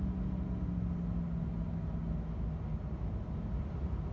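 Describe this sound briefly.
Dodge Ram's 5.7L Hemi V8 through an LMC catback dual exhaust and long-tube headers, heard inside the cab while cruising at highway speed around 2000 rpm: a steady, loud exhaust drone.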